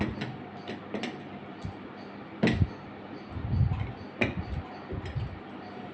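Scattered clinks and knocks of steel plates and bowls being handled during a meal eaten by hand, the two loudest knocks about two and a half and four and a half seconds in, with low muffled thuds between them.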